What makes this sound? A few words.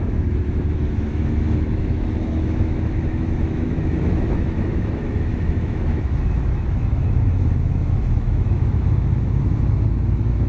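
motorcycle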